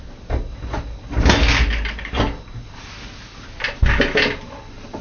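Clunks and knocks as a water-filled steel panel radiator is lifted off its wall brackets, loudest between about one and a half and two and a half seconds in, then a low thud about four seconds in as it is set down onto wooden blocks.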